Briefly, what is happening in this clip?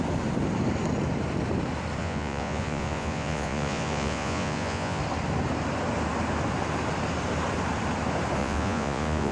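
Steady rumbling rush of vehicle and traffic noise mixed with wind noise, even and unbroken.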